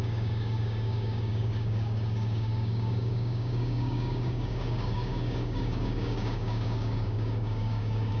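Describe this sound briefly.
Late Model stock car's V8 engine running hard at racing speed, heard from inside the cockpit as a loud, steady drone.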